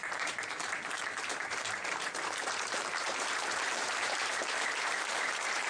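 Audience applauding, many hands clapping steadily in a large hall.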